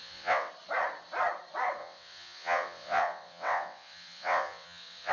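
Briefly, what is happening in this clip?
Small dog barking repeatedly in quick runs of short, sharp barks, over the steady high whine of a toy quadcopter drone's propellers.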